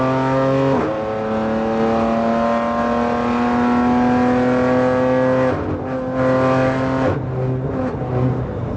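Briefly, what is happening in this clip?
BMW M4 GT4 race car's twin-turbo straight-six heard from the cockpit under hard acceleration, climbing in pitch through the gears with a sudden drop at each of three upshifts.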